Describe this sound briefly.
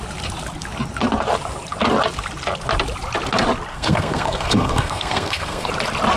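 Irregular knocks and handling noises of a plastic bucket and fishing line in a wooden outrigger canoe, over a steady background of water.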